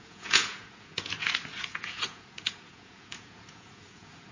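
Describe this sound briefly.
Tarot cards being shuffled by hand.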